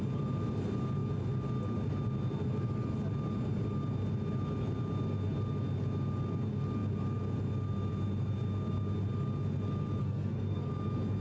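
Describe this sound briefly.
Cabin noise of an ATR42-600's twin turboprop engines during the climb after takeoff: a steady low drone with a constant high whine over it.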